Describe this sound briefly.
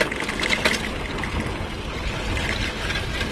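Mountain bike being ridden along a dirt trail: steady tyre noise over loose dirt and gravel, with many small rattles and clicks from the bike over bumps and a low wind rumble on the microphone.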